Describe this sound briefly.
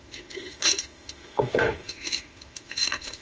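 Scattered light clinks, clicks and taps of objects handled on a table: a glass jar of thin wooden sticks and a pair of metal scissors being picked up and put down.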